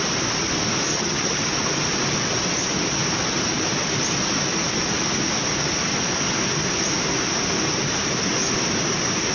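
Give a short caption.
Steady rush of a shallow stream's rapids running over rocks.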